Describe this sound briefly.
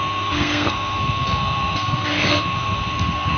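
Small electric sanding disc spinning with a coconut-shell ring blank pressed against its sandpaper, a steady grinding hiss over a constant motor whine.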